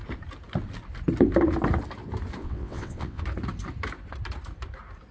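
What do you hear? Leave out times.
Basset hound's claws clicking on wooden deck boards as she trots and turns about, a rapid irregular run of clicks.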